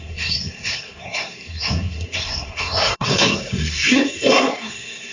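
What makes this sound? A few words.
bird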